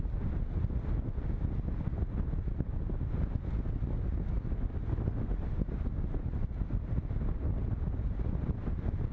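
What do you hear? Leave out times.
Rushing airflow over the microphone of a GoPro Hero 3 mounted on a Multiplex Cularis RC glider in flight: a steady, loud, low rumbling wind noise. No motor tone comes through it.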